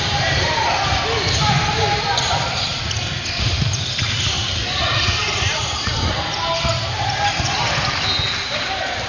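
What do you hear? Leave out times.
A basketball being dribbled on a hardwood gym floor during a game, with indistinct voices of players and spectators, all echoing in a large hall.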